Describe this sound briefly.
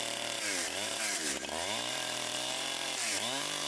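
Large chainsaw cutting through a huge log.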